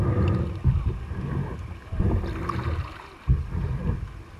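Kayak being paddled on calm water: paddle strokes dip and pull through the water in repeated surges about a second or so apart, with water washing along the hull.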